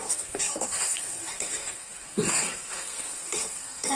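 Steel ladle scraping and knocking against a black metal wok while leafy greens are stirred, over a steady sizzle of frying.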